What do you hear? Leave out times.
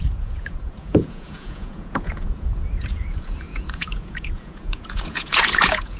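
Water sloshing and lapping around a kayak, with scattered clicks and knocks from rod and reel handling as a small pollock is landed and unhooked.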